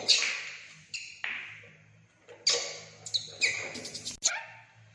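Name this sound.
monkey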